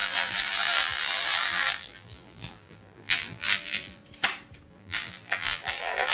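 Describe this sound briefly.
Parchment paper being cut to size with scissors and handled.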